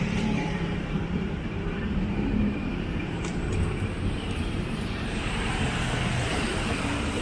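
City road traffic passing: a steady hum of vehicle engines and tyres.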